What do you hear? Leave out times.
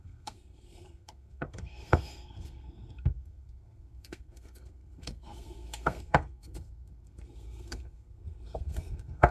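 Flat-bladed screwdriver prying at an old rubber gear-linkage bush in its metal eye, to lever the bush out: irregular clicks, knocks and scrapes of the steel blade against the bush and housing.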